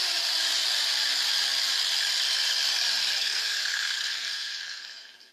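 INTERTOOL angle grinder running free with no load: a steady, high whir that dies away near the end as it winds down.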